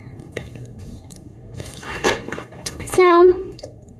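Soft handling sounds of a paper instruction leaflet and small plastic toy pieces, with a few light clicks and taps. About three seconds in comes a short hummed 'mm' with a falling pitch.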